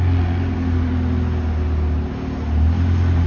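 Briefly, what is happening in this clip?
McLaren supercar's twin-turbo V8 running at idle and low speed, a deep steady rumble with a few light blips of the throttle.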